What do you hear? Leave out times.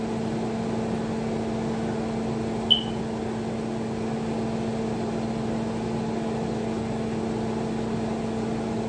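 Steady hum of a running kitchen appliance or fan, with a constant low tone.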